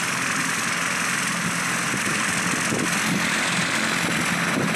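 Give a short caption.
Single-engine piston light aircraft, a Piper Cherokee, taxiing across grass at low power, its engine growing steadily louder as it approaches.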